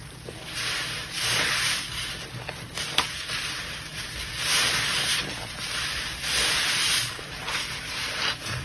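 A soaked yellow sponge squeezed repeatedly in thick soapy suds, each squeeze a wet hissing squish of foam and liquid rising and falling over a second or so. There is one sharp click a little after three seconds.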